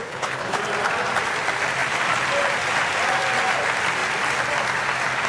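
Congregation applauding: a steady, dense wash of clapping from a large audience, with a voice or two faintly calling out midway.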